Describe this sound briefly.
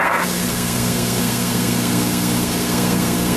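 Blank or damaged videotape playing back.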